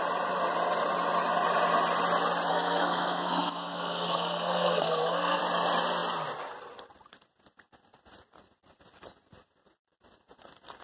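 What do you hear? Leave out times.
Twin Kyosho Le Mans 360 brushed electric motors of an RC boat running under power, a steady whining buzz mixed with water noise.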